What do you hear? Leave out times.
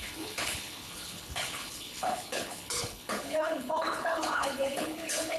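A spatula scraping and clacking irregularly against a wok during stir-frying, with food sizzling in the pan.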